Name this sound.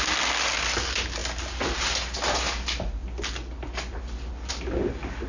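crinkling material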